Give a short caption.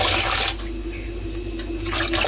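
Water poured from a plastic measuring jug into a stainless steel pot around two glass jars, splashing as it fills the pot to the jars' shoulders for a water bath.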